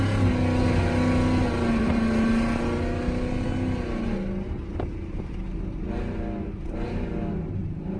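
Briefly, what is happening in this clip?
2018 Ford Mustang GT's 5.0 V8 and loud aftermarket exhaust heard from inside the cabin under acceleration.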